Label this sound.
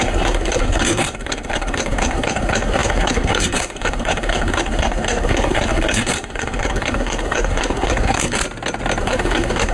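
hit-and-miss engine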